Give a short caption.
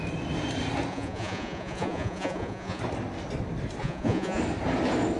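Roller ring-bending machine running, drawing stainless steel tube through its rollers and coiling it into rings: a steady motor hum with frequent metal clanks and rattles and short squeals of tube rubbing in the rollers.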